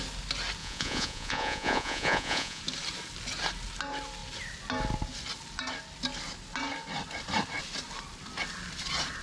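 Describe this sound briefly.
Shredded cabbage stir-frying and sizzling in a large metal wok, the metal ladle scraping and clinking against the pan in sharp, irregular knocks as it is stirred.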